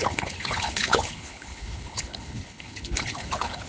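Shallow muddy water splashing and sloshing in irregular bursts as hands and feet move through it while grabbing at a fish, with a heavier burst near the end.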